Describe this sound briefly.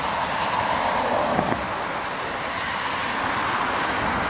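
Steady road traffic noise from passing cars, swelling and fading in waves as vehicles go by.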